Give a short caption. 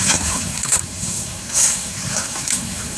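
Wind buffeting the microphone in a steady low rumble.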